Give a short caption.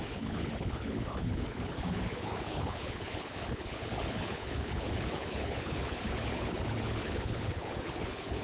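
Wind buffeting the microphone over the steady rush of water along the hull of a river cruise boat under way, a continuous low rumbling noise.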